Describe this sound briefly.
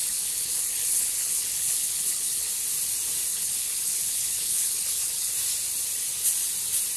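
Chicken pieces sizzling steadily in a hot ridged grill pan.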